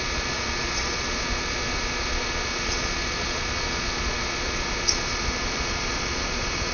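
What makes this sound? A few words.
hum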